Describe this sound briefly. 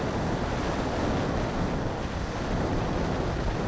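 Loud, steady rush of air buffeting an RC hotliner's onboard camera microphone as the model flies fast and low, with no motor tone heard.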